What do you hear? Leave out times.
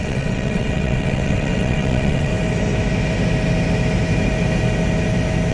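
Helicopter turbine engine and rotor running steadily in flight, heard from aboard: a constant low hum with steady whining tones above it.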